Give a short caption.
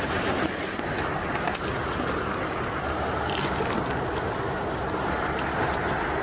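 Small creek flowing steadily, a continuous rush of water.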